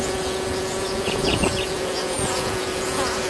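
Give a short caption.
Honey bees buzzing at a hive entrance: a steady hum of many wings, with single bees buzzing loudly past close by several times.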